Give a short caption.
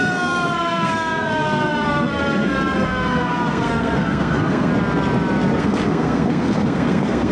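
Rail track machine DR73250 running along the line with steady rail noise.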